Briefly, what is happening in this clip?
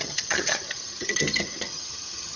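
Socket ratchet and steel tools clicking and clinking against a bolt on a car's rear suspension hub carrier. The metallic clicks come in irregular bunches over a steady hiss.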